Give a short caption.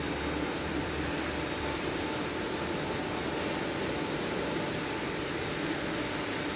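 Car wash blower dryer fans running: a steady rush of air with a constant hum.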